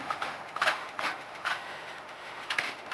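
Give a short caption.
Bicycle rear-hub freewheel clicking as the bike coasts and is wheeled to a stop.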